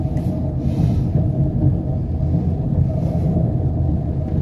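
Steady low rumble of a vehicle driving, heard from inside its cab: engine and running noise with no sharp events.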